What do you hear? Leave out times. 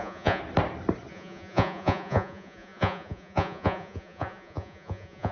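Large kitchen knife chopping raw beef into burger mince on a cutting board.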